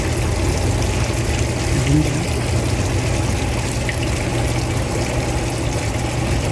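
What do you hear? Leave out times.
Small garden pond water feature.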